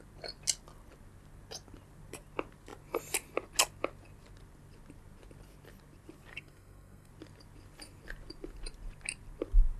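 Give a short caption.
Seafood boil being chewed and bitten close to the microphone, with scattered short clicks, crackles and crunches.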